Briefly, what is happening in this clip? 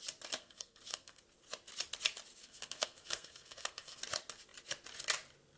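A deck of oracle cards being shuffled by hand.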